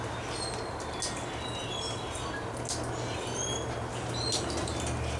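Birds chirping in short high calls, with three brief sharp ticks and a steady low hum underneath.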